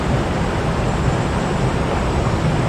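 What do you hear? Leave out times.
Steady rushing of creek water flowing over rocks.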